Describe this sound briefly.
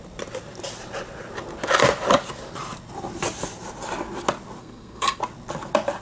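Cardboard retail box being opened by hand: short scrapes, rustles and taps of card against card as the box is slid and its lid lifted.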